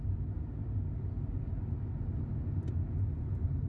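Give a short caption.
A car driving along city streets: a steady low rumble of engine and road noise.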